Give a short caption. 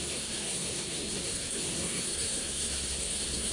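Gas stove burner hissing steadily under an empty aluminium kadai that is heating up, with a low hum beneath and a few faint ticks.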